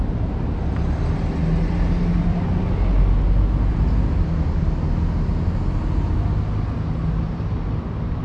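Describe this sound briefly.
Road traffic: a motor vehicle drives past close by.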